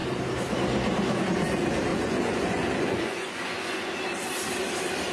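Intermodal freight train's cars, trailers on flatcars and double-stack containers, rolling past on steel wheels with a steady loud running noise and some clacking on the rails; the deepest part of the sound thins out about three and a half seconds in.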